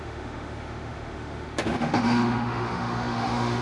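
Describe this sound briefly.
Goodman GSZ14 heat pump outdoor unit running in defrost mode with a steady low hum.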